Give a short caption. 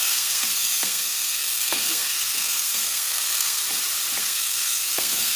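Mixed seafood, onion, garlic and carrot sizzling in hot oil in a black wok.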